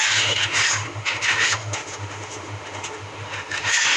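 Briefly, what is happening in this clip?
Paperback book handled by hand and its pages turned: several short paper rustles.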